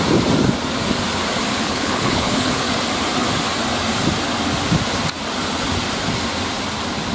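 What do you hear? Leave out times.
PKP Intercity passenger coaches rolling past: a steady rumble and hiss of wheels on rails.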